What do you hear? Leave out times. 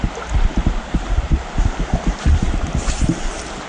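Shallow stream running over stones, with gusts of wind rumbling on the microphone.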